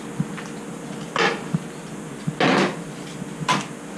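Thin wooden sticks clattering as they are gathered up and dropped into a plastic tub: a few short knocks about a second apart, the loudest a little past halfway.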